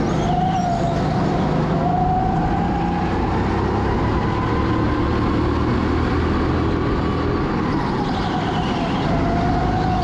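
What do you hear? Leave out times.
Onboard sound of a rental go-kart at race pace: its motor runs continuously.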